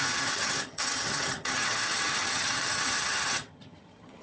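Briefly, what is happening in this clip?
MIG welding arc crackling as a bead is laid on a rectangular steel tube.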